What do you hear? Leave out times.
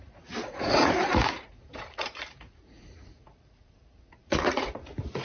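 Clear plastic bin handled on a countertop.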